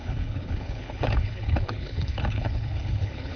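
Wind buffeting the microphone as a steady low rumble, with faint voices and a few sharp clicks, the loudest about one and a half seconds in.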